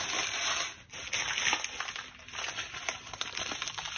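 Small plastic bags of diamond-painting drills crinkling as they are handled.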